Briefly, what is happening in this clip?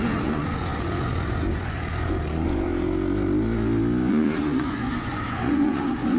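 Dirt bike engine heard close up from on board while riding an enduro trail. It runs continuously, its pitch rising and falling over and over with throttle and gear changes.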